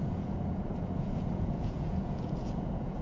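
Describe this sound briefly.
Car engine and tyre noise heard from inside the cabin while driving slowly.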